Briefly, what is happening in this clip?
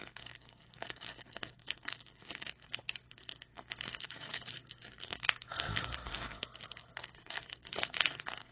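Foil Pokémon card booster pack wrapper being torn open and crinkled by hand: irregular crackling and rustling of the foil.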